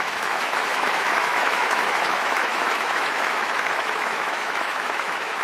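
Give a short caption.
Live theatre audience applauding after a spoken story.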